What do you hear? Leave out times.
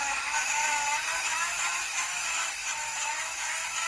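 Greyhound lure winch reeling in the drag line: a continuous mechanical whir whose pitch wavers up and down.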